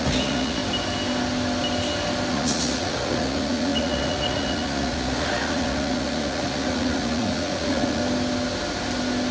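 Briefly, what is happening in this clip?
Five-axis CNC machining centre running a dry simultaneous 5-axis chamfering pass with a chamfer mill, heard through the closed enclosure door.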